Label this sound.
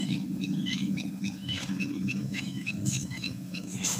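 animal chorus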